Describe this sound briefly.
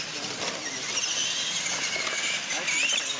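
Electric R/C monster trucks racing on dirt: motors and gearboxes whining, the pitch rising and falling with the throttle.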